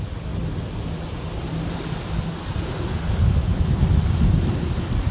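Sea waves washing in over a rocky shore, a continuous rushing wash that swells louder about halfway through as a wave surges across the rock ledges, with a low rumble of wind on the microphone.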